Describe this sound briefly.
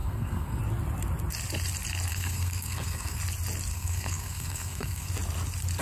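Meatballs sizzling in a small metal frying pan over a campfire.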